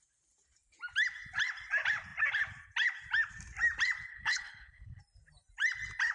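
Young herding dog barking in rapid high-pitched yips, about four a second, while working sheep and goats. The barking starts about a second in, breaks off briefly past the middle and starts again near the end.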